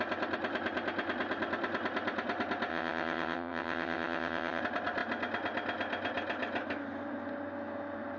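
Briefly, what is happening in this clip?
A hydraulic rock breaker on a Tata Hitachi excavator hammers rock in a rapid, even stream of blows, with the machine's engine running steadily beneath.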